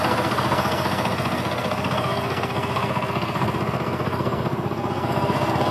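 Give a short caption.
VST Shakti 130DI power tiller's single-cylinder diesel engine running steadily under load, a rapid even chugging, as the tiller is worked with cage wheels through deep paddy-field mud.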